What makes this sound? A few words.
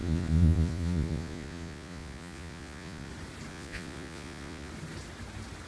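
thunderstorm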